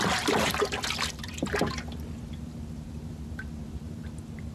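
Water splashing and dripping in a dense burst of about two seconds, followed by a few faint single drips.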